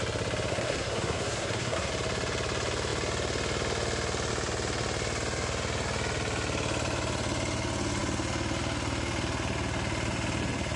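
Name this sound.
tractor engine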